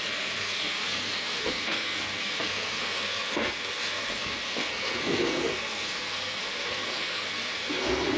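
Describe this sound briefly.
Chopped onions, leeks, celery and carrots sizzling in butter in a stainless steel pot over a gas flame, with a steady frying hiss.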